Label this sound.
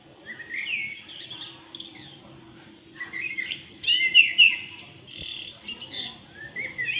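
birds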